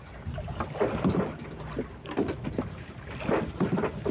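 Small wooden fishing boat rocking on the water: a handful of short, irregular knocks and slaps against the hull over a low, steady rumble.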